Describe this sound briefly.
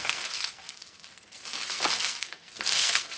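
Kitchen handling sounds: scattered clacks and clatter of a pan, utensils and a tray.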